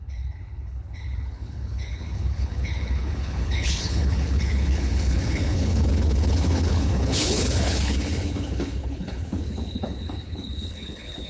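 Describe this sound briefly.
Amtrak GE P42DC diesel locomotive running past close by.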